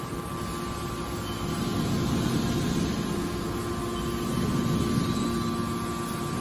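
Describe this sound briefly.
Hydraulic scrap metal baler running: its hydraulic power pack drones steadily under load as the rams compress scrap and push out a finished bale.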